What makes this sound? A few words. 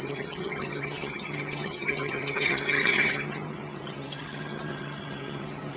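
bubbling liquid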